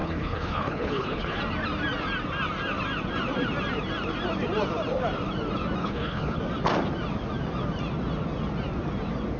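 A flock of birds calling: many short, overlapping calls repeating without a break, over a low steady hum, with one sharp knock about three-quarters of the way through.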